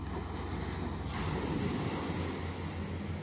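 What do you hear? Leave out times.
Small waves breaking and washing up a sandy beach.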